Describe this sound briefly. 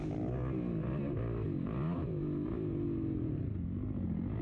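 Racing vehicle's engine running hard, its pitch rising and falling again and again as it speeds up and slows.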